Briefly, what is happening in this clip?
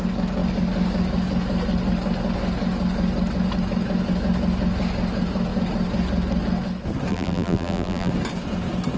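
A small boat engine running steadily with an even, low pulse.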